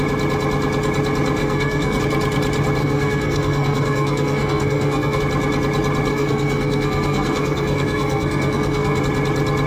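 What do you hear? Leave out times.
Electric sewing machine running steadily, stitching a long seam without stopping.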